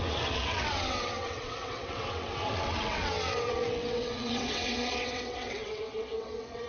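Two Formula 1 cars, 1.6-litre turbo V6 hybrids, passing at speed about two and a half seconds apart. Each engine note drops in pitch as the car goes by, and a steadier engine tone carries on after the second pass.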